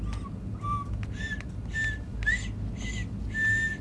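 A person whistling a short run of about seven clipped notes, roughly two a second, the first two low and the rest stepping higher, one of them sliding upward.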